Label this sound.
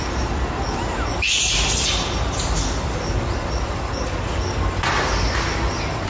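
insect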